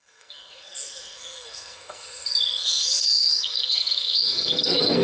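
Birds chirping and twittering, fading in from silence, joined about two-thirds of the way in by a steady outdoor hiss that keeps growing louder.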